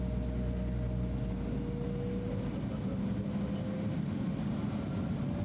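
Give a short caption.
Cabin noise of an Embraer 175 taxiing: the steady hum of its GE CF34 turbofans at low thrust with air-conditioning hiss, and a thin engine whine that drifts slightly higher in pitch.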